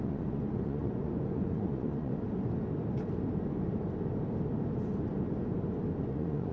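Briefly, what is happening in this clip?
Jet airliner cabin noise at cruise, heard inside the cabin by a window over the wing: a steady low rush of engine and airflow noise, with a faint steady hum above it.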